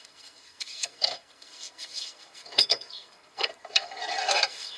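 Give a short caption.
Metal suspension parts clinking, knocking and rubbing as the new lower control arm's ball joint is worked into the steering knuckle of a Peugeot 206's front suspension.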